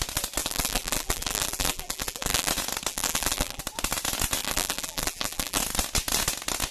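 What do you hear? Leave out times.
Lollipop firecracker burning on its handheld stick, bursting in a continuous rapid crackle of small pops.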